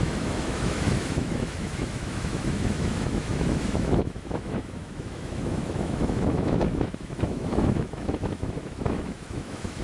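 Wind buffeting the microphone of a camera on a moving boat, with the rush of water underneath. The gusts come and go unevenly, and the hiss eases somewhat about halfway through.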